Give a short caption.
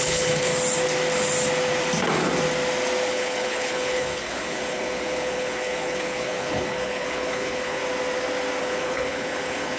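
Sharp metal knocks of a hammer being handled on a welded steel plate.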